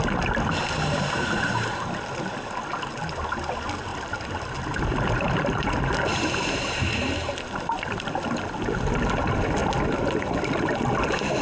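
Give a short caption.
Scuba diver's regulator breathing underwater.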